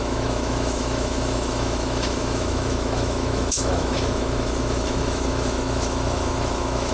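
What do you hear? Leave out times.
Air compressor motor running steadily with a constant hum.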